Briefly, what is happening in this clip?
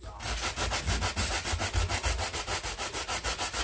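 Abrasive sanding sponge scrubbed fast back and forth on a small rusty metal hinge, scraping the rust off.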